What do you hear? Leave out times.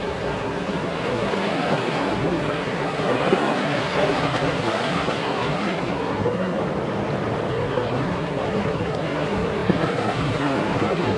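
Outboard-powered boats running fast through rough inlet water: the rush and splash of spray and surf, with wind on the microphone.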